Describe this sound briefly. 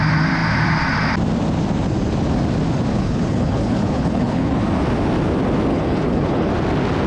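Nissan GTR R35's twin-turbo V6 pulling hard in a roll race. Its pitch rises through the gears in several stretches, separated by abrupt changes to a steady engine drone.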